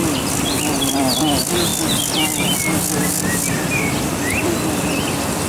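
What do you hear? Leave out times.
Nature ambience of insects.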